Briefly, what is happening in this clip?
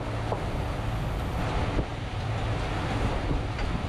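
Twin Mercury V10 350 Verado outboards running steadily at low speed, a low even hum under wind on the microphone and water washing past the hull.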